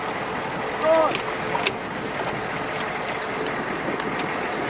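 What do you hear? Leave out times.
Military Humvee engine running steadily, with men's voices over it at times. The sound breaks off abruptly with a click several times.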